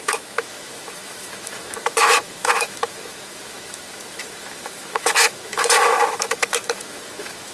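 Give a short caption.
Football Twist Ball puzzle being twisted by hand, its plastic segments clicking into place as each move is completed.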